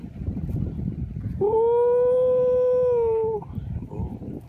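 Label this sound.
animal call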